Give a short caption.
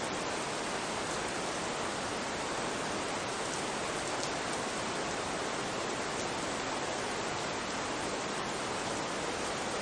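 Steady rain: an even, unbroken hiss of falling rain that holds the same level throughout.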